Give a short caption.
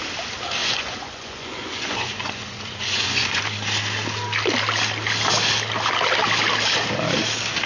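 A hooked grass carp splashing and thrashing at the surface as it is drawn into a landing net at the bank, water sloshing in short irregular bursts.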